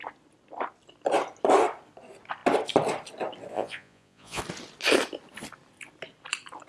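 A person chewing mouthfuls of chicken biryani eaten by hand, heard close up as irregular bursts of wet chewing and biting sounds.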